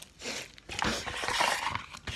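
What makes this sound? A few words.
handling noise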